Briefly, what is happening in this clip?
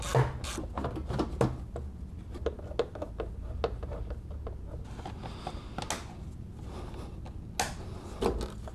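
Scattered clicks, knocks and plastic rattles of parts being handled and fitted back into a car's engine bay, over a low steady hum.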